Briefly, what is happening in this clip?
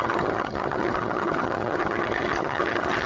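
Riding a motorcycle through town traffic: a steady rush of wind and road noise on the bike-mounted camera's microphone, with the engine running underneath.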